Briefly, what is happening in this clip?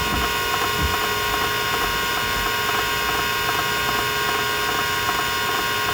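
Steady hum with several held whining tones from a running Miniscribe 3425 20 MB MFM hard drive and the 286 computer it is connected to, the drive spinning while a disk surface scan reads it.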